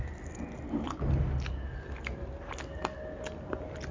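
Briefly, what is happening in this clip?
Close-miked eating sounds: a person chewing rice and fish curry eaten by hand, with many short, sharp mouth clicks and lip smacks.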